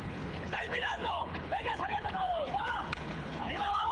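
Men shouting at one another on a football pitch over a steady low rumble of outdoor background noise.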